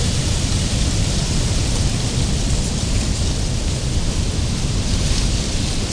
groß neuendorf, oder: river bank - the city, the country & me: reed
stormy afternoon, reed rustling in the wind, some ducks and a barking dog in the distance
the city, the country & me: january 3, 2015
Letschin, Germany, January 2015